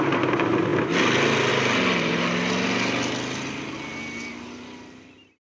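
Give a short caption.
Bus engine running as the bus pulls away.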